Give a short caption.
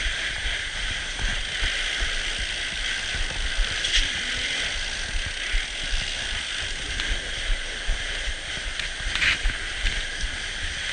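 Norco Bigfoot fat bike rolling over packed snow, heard from the handlebar: a steady crunch and rattle from the tyres and bike, with low wind rumble on the microphone.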